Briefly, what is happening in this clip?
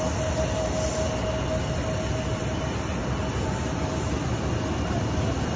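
Steady airport ramp noise from jet aircraft running.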